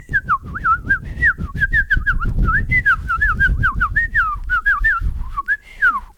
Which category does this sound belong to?
Sound effects > Human sounds and actions